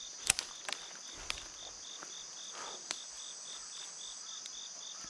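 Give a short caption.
Insects chirping in the surrounding woods.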